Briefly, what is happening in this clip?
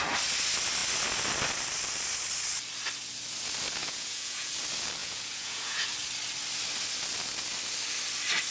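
Pressure washer spray hissing steadily on paving, with a steady low hum underneath.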